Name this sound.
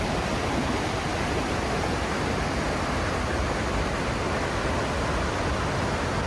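stream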